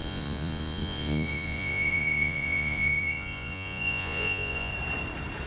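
Covered hopper freight cars rolling slowly past, steel wheels squealing on the rails over a low rumble. Several high squealing tones overlap and shift in pitch, loudest about two seconds in.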